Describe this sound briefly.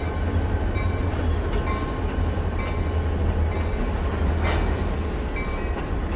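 Freight train rolling slowly past behind a diesel locomotive: a steady low engine rumble under the noise of wheels on rail.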